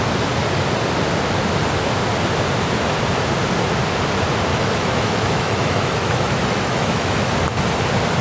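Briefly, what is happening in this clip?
Gullfoss waterfall and the white-water rapids of its river, a steady, even rush of falling and tumbling water.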